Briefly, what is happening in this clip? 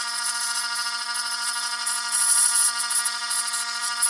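Scroll saw running with a steady buzzing hum, its reciprocating blade cutting a thin wooden stencil, with a hissing cutting noise that swells and fades as the work is fed.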